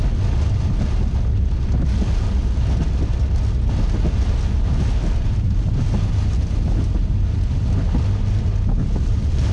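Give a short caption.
Strong storm wind and rain buffeting a vehicle and the microphone near a tornado: a loud, steady low rumble with gusts, no speech.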